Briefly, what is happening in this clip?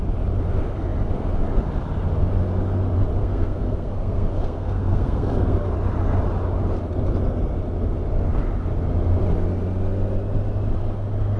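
Kawasaki Ninja 1000SX's inline-four engine running steadily while cruising at around 30 mph, with wind rushing over the helmet camera's microphone.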